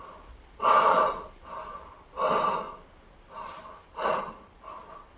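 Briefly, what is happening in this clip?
A man breathing hard, catching his breath after a set of push-ups.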